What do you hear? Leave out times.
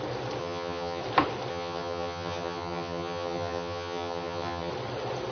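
Steady sizzle of food frying in a pan.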